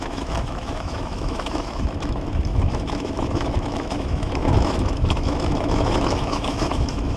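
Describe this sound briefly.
Mountain bike rolling down a rough dirt trail: tyres crunching over gravel, rocks and dry leaves and the bike rattling over bumps, with a steady low rumble of wind on the microphone.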